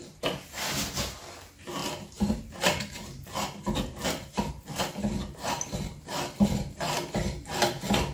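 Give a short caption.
Steel trapezoidal leadscrew of a SAJO milling machine being worked by hand through its nut: a long, irregular run of metal scrapes and clicks as the nut is forced over the last threads. The thread is worn and binds the nut.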